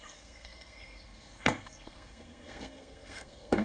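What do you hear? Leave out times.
Occasional clicks and knocks of metal tongs against a plate and grill as foil-wrapped sweet potato parcels are lifted off.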